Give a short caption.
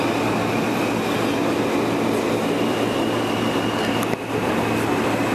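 New York subway cars running at speed through a tunnel, heard from inside a car: a steady loud rumble of wheels on rails with a low hum and a faint high whine.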